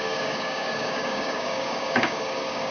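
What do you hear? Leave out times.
Stand mixer motor running steadily as its flat beater kneads dough.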